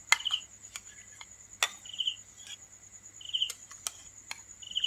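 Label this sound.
cricket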